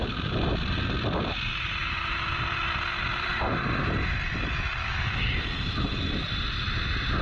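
Zipline trolley rolling steadily along the steel cable during a ride, with wind blowing on the microphone.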